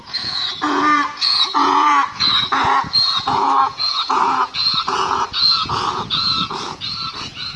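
A mule braying: a long run of rapid hee-haw calls, about two a second, alternating high and low, fading toward the end.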